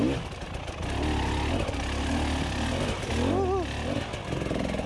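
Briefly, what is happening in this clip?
Husqvarna TE300i two-stroke enduro motorcycle engine being ridden over a rough trail, its pitch rising and falling again and again with the throttle. The engine is running freshly idle-adjusted, which the rider says makes it run a lot happier.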